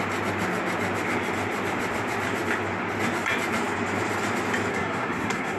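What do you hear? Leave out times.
Khoya kheer being grated by hand on a flat metal grater: a steady scraping as the block is rubbed back and forth over the blade holes.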